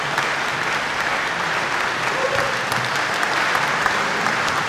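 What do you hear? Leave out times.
Audience applauding steadily, a dense even clatter of many hands.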